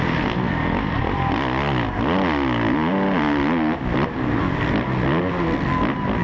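Suzuki RM-Z450 motocross bike's four-stroke single-cylinder engine run hard, its pitch climbing and dropping over and over as the throttle is worked and gears change through the track's turns and jumps. Heard close up through a helmet-mounted camera.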